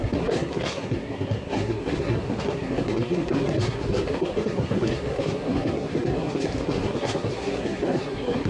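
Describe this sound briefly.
Rajdhani Express LHB coach wheels rolling at low speed, a steady rumble with frequent irregular clicks and clacks as the wheels cross rail joints and points, heard through an open coach door.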